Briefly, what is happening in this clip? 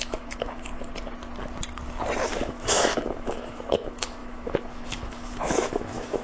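Close-miked eating: irregular bites and wet chewing of soft food, with a few louder mouth bursts and a steady low hum underneath.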